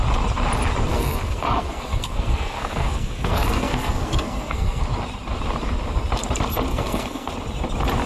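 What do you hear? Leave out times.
Wind buffeting the camera microphone as a mountain bike rolls fast down a dirt forest singletrack, with tyre noise and frequent rattles and knocks from the bike over bumps.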